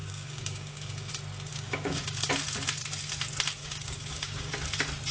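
Minced fish paste sizzling as it fries in a little oil in a non-stick frying pan, with a wooden spatula scraping and knocking against the pan as it is turned. A steady low hum runs underneath.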